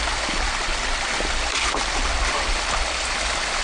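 Steady rush of a flowing stream, with a brief sharp sound a little under two seconds in.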